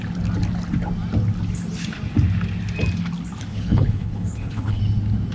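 A bass boat sitting on the water, with a steady low hum and water lapping at the hull, broken by scattered light clicks and knocks.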